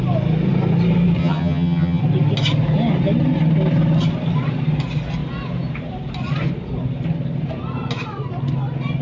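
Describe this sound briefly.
A metal spoon stirring thick sauce-coated chicken wings in an aluminium wok. It scrapes and knocks against the pan.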